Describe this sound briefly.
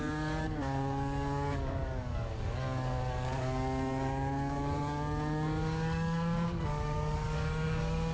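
TM SMR 125 two-stroke supermoto engine at full throttle, its pitch climbing and dropping sharply at each gear change, again and again. A steady wind rumble from riding at speed runs underneath.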